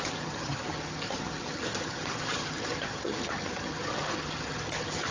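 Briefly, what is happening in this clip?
Chicken and vegetables sizzling in a stainless steel sauté pan: a steady hiss with scattered crackling pops.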